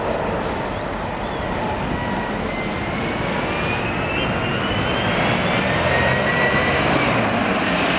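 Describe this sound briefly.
Scania K420 double-decker coach's diesel engine running as the coach accelerates past, with a rising whine, loudest as it passes close and fading as it pulls away.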